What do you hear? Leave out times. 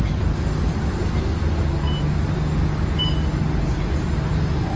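Scania K230UB city bus's five-cylinder diesel engine running with a steady low hum, heard from inside the cabin.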